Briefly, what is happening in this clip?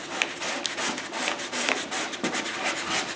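Plastic squeegee scraping in short, repeated strokes over the paper transfer tape of a vinyl decal, pressing it dry onto car paint.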